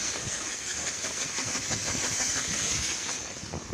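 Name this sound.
rain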